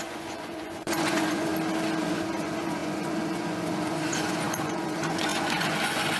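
Skis scraping and hissing over icy, slushy snow while being towed up a surface ski lift, with scattered clicks and a steady low hum. It breaks off abruptly about half a second in and comes back louder.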